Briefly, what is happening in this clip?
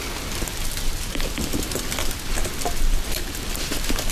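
Shuffling footsteps in snow and scattered light clicks and knocks of a shotgun being handled.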